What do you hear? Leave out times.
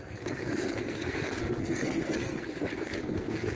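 Wind buffeting the microphone over gently lapping sea water, an uneven rushing noise that stays steady throughout.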